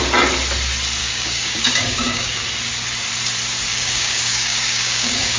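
Filet mignon steaks frying in butter in a cast-iron skillet on low heat, a steady sizzle. A few light clicks of metal tongs against the steaks and pan come near the start and about two seconds in.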